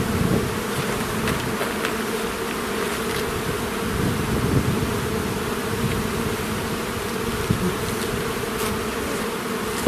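Honeybees buzzing steadily around open hives, a dense hum. A light knock near the end.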